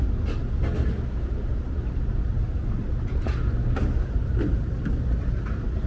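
Outdoor street ambience: a steady low rumble, with a few light clicks and knocks scattered through it.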